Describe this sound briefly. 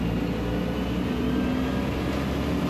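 A MAN Lion's Classic city bus heard from inside the cabin. Its MAN E2876 CNG engine runs under a whine from the Voith DIWA 864.3 automatic gearbox.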